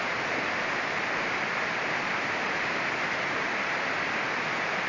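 Fast river water rushing over boulders, a steady, even rush.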